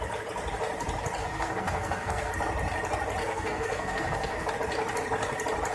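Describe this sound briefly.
Usha Janome Lotus sewing machine running steadily, stitching a picot stitch through cloth.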